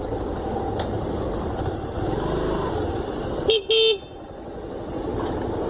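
Yamaha Factor motorcycle's single-cylinder engine running at low speed, with two short toots of the horn about three and a half seconds in, the second a little longer.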